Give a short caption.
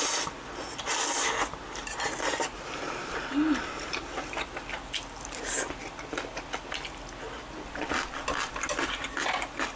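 Instant ramen noodles in broth slurped up in several quick rushes.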